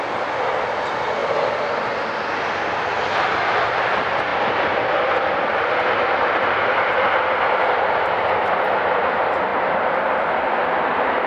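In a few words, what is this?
jet engine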